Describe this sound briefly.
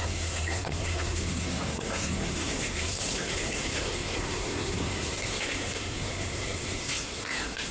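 Knife blade scraping the leftover fibre and skin off a husked coconut's shell, in short, irregular scrapes and light knocks.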